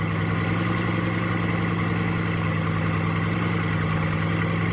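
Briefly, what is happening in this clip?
Bugatti Chiron's quad-turbo W16 engine idling.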